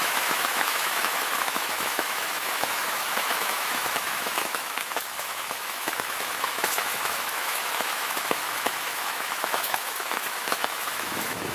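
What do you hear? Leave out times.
Rain falling steadily: a dense hiss dotted with many sharp hits of single drops.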